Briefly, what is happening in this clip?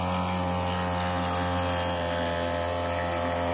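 Aqua Bug outboard motor pushing a canoe along, running steadily.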